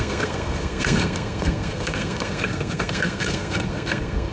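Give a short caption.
Irregular light clicks and taps of objects being handled.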